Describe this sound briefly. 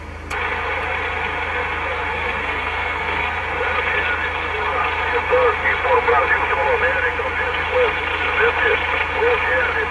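Receiver audio from a CB transceiver in USB single sideband on the 27 MHz band: garbled voices of distant stations over hiss.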